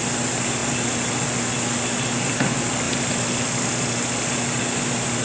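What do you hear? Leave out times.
Steady low hum with a hiss above it from the reflow oven system's running machinery, unchanging throughout.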